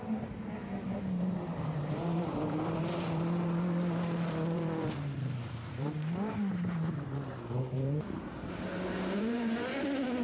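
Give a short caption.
Rally cars driven hard on a loose gravel stage, one after another, their engines revving up and falling back again and again through the gears. The tyres scrabble on the gravel. The sound changes abruptly a few times where one car gives way to the next.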